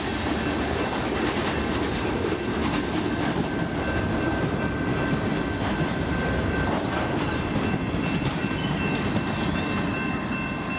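Freight train cars rolling past at close range: a steady loud rumble and rapid clatter of steel wheels over the rails, with a few thin, high steady tones held over it.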